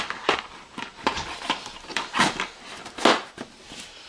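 Plastic DVD cases being handled and shifted on a shelf: scattered clicks, knocks and light rustling, with one sharp clack about three seconds in.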